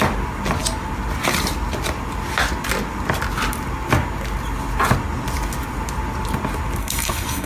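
Thick white cream slime being pulled and stretched out of a small plastic cup, giving irregular small clicks, pops and crackles.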